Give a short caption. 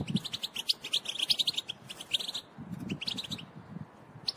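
European goldfinch singing.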